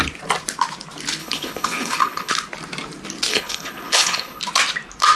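Crisp fried puri shells being cracked open and bitten, a string of short sharp crunches and clicks with wet mouth sounds, the loudest crunch near the end.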